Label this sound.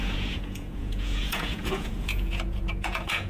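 door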